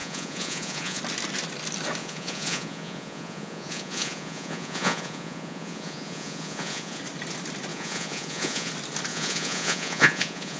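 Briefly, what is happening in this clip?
Small metal parts and tools being handled while trim-ram hardware goes onto a MerCruiser stern drive.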